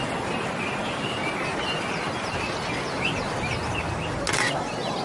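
Outdoor natural ambience: a steady soft hiss with faint, high bird chirps scattered through it, and one short sharp click about four seconds in.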